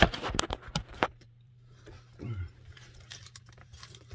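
Handling noise of a phone being set down and adjusted on a white wire closet shelf: a run of sharp clicks and light metallic rattles, busiest in the first second and a half, then fainter scattered knocks.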